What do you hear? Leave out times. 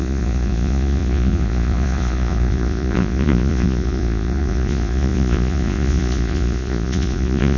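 Cat 314 hydraulic excavator's diesel engine running steadily under load, with a constant whine, while it works into the trees; scattered sharp knocks and cracks come through it.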